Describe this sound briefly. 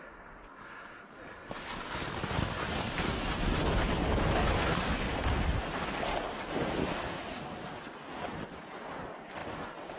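Skis sliding and scraping through soft, chopped-up snow, with wind rushing over the microphone.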